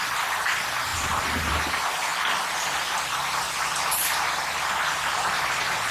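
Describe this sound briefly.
A steady hiss with a faint low hum underneath.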